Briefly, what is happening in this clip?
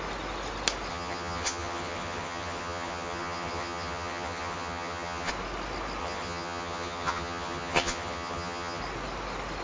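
Insects chirping in a faint, high, evenly pulsed rhythm over a steady rushing background, with sharp pops scattered through from the crackling wood and charcoal fire.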